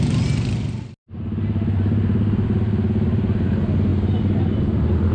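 Road traffic at a level crossing, mostly small motorcycle engines with cars running at a steady low hum. The sound drops out briefly about a second in, then the traffic noise resumes.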